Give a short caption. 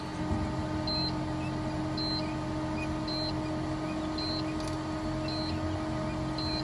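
Steady hum of an incubator's fan and motor.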